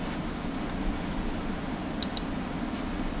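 Computer mouse clicking twice, each time a quick pair of sharp clicks, over a steady low hum of room tone.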